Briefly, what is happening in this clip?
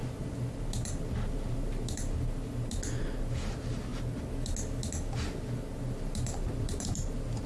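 Computer mouse buttons clicking at irregular intervals, some clicks in quick pairs, over a faint low hum.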